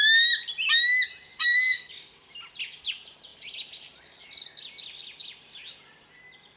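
Bird calls: three loud, clear whistled calls in quick succession, each rising and then levelling off, followed by a quieter, rapid run of chirps and twitters that fades out near the end.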